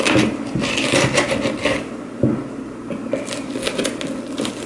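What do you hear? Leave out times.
A plastic pie server cutting through the flaky baked top crust of an apple pie, the crust crackling and crunching in irregular crisp bursts.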